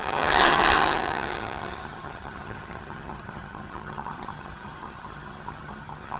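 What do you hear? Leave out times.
Steady road and engine noise inside a moving car.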